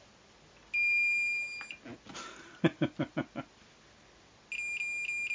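Fluke 117 multimeter's beeper sounding one high steady beep for about a second, then, after a quick run of about six short knocks, beeping again in a pulsing chirp near the end. The beeping is its VoltAlert non-contact voltage detector picking up mains voltage from the overhead lighting.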